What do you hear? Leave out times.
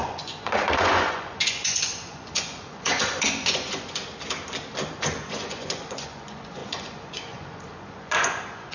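Ratchet of a torque wrench with a deep well socket working the retaining nut off a CNC chip fan.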